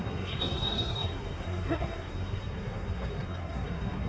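Road traffic at a busy junction: a steady rumble of idling and slow-moving vehicles, with one vehicle horn tooting briefly about half a second in.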